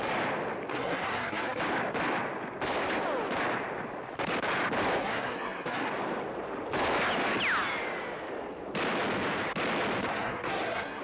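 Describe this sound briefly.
Heavy gunfire: many rifles and pistols firing at once, shots overlapping almost without a break.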